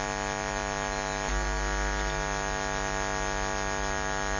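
Steady electrical mains hum with a stack of evenly spaced overtones, picked up by the recording microphone, with a faint low bump about one and a half seconds in.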